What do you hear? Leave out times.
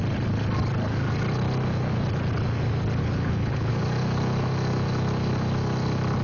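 Drag-racing motorcycle engine running at a steady low note.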